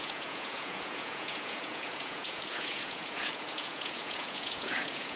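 Steady rain falling, a continuous hiss with many individual drops ticking close by.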